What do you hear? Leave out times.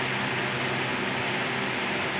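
Wireless radio set hissing with static and a faint low hum between transmissions.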